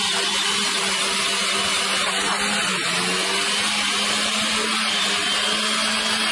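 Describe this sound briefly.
A motor running at a steady pitch, a constant hum with a hiss over it, dipping slightly in pitch a few times.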